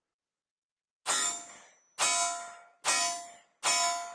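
Four shots from a 9mm Smith & Wesson M&P Shield 2.0 pistol firing 147-grain carry ammunition, a little under one per second, each with a ringing tail that dies away before the next.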